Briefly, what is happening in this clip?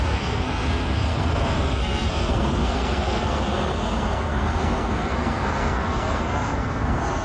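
Jet roar of a Boeing 737-800's twin CFM56-7B turbofan engines on final approach to landing.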